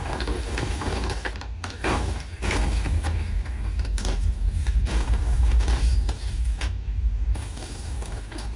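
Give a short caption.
Clear plastic bags crinkling and rustling as plastic model-kit sprues are handled and taken out of them, with irregular crackles.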